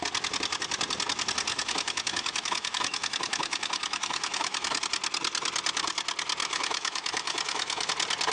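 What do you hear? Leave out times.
Mauldin 1500 asphalt paver's engine running steadily with a rapid, even exhaust beat.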